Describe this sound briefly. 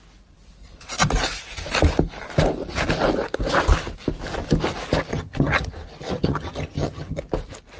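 A metal spoon stirring fluffy slime in a bowl, making sticky clicking and scraping sounds. It comes in two spells.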